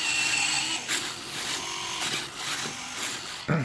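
Small servos in an RC model B-24 Liberator whirring quietly in short, broken spurts as the ball turret pivots with the rudder.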